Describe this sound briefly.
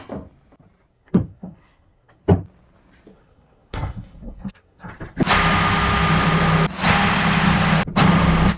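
A few scattered clicks and knocks of clamps being set.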